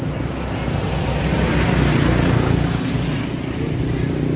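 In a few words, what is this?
road traffic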